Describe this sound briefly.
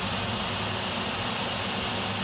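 A steady, unchanging low mechanical hum at one constant pitch, with no starts, stops or changes.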